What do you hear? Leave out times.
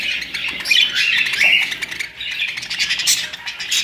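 A flock of caged budgerigars chattering: a dense, steady warble of many overlapping chirps and squawks.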